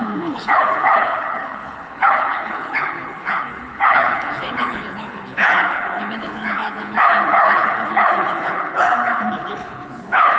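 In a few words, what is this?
dog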